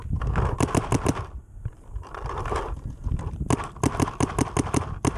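Paintball guns firing in rapid strings of sharp pops: a short burst of about five shots about a second in, then a longer volley of a dozen or so shots from just under four seconds in, over a low rumble.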